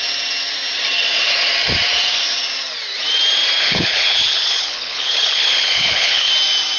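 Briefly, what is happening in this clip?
Drill running at its lowest speed, spinning a shotgun cleaning rod and barrel brush that is worked in and out of the barrel to loosen fouling. The steady motor whine dips in pitch now and then.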